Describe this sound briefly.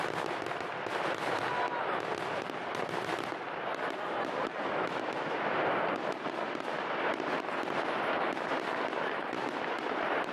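Aerial fireworks display: a dense, unbroken barrage of shell bursts and crackling, with many pops overlapping each other.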